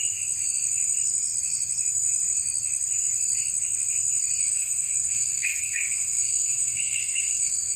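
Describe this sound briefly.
Steady high-pitched chorus of insects droning without a break, with a few short chirps scattered through it.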